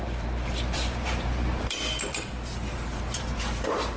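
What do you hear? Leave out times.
Irregular metallic clinks and clanks of hand tools and steel brake springs as the primary and secondary shoe return springs are worked off the anchor pin of a 1990 Fox-body Mustang rear drum brake. A few short ringing metal notes stand out, over a steady low hum.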